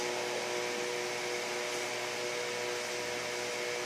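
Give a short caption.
Steady machine hum: a few held tones over an even hiss, unchanging throughout.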